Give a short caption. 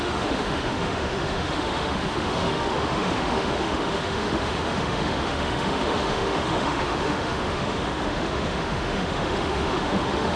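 Steady rush of flowing river water, with no distinct events.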